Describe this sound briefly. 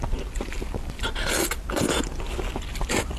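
Close-miked mouth sounds of eating sauced squid.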